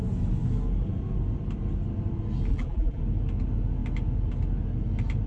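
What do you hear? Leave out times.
Tractor engine running steadily.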